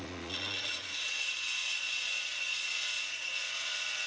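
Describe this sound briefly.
Emco BS-3 band saw with a metal-cutting blade running and sawing thin steel plate.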